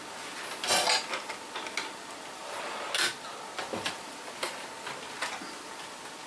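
Model railway coaches being handled and set on the track: a scattering of light clicks and clatters, the sharpest about three seconds in.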